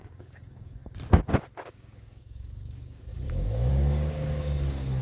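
Honda Hornet motorcycle engine pulling under throttle, its pitch rising and then falling back over about two seconds near the end. A few sharp knocks come about one and a half seconds in, the loudest of which is the loudest sound here.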